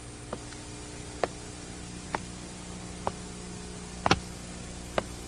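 Slow, measured footsteps: hard boot heels clicking on pavement about once a second, over a steady low hiss and hum.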